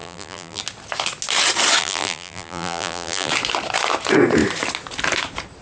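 A trading card pack's plastic wrapper being torn open and crumpled by hand, crinkling and crackling in a run of bursts, loudest about one and a half seconds in.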